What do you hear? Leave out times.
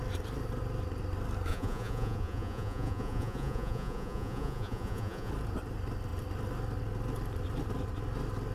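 Yezdi Scrambler's single-cylinder engine running steadily while the motorcycle is ridden, with wind rush over the microphone.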